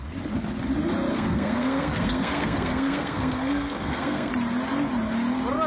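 Off-road 4x4's engine revving hard under load as it climbs a steep dirt hill, its pitch rising and falling over a steady noisy rush. The sound cuts in suddenly just after the start.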